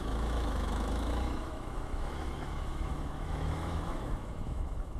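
Single-cylinder engine of a Hero Xpulse 200 motorcycle running under way at low speed over loose sandy dirt, with heavy wind rumble on the helmet microphone. The engine pitch rises a little near the middle and eases back.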